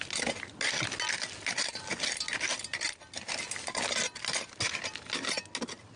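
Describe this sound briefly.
A small metal hand digging tool striking and scraping into dry, stony soil.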